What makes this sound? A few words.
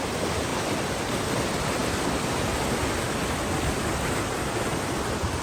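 stream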